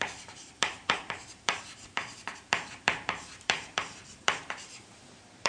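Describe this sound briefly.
Chalk writing on a chalkboard.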